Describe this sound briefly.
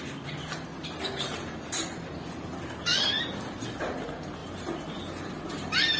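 Red canaries in wire aviary cages giving short sweeping calls.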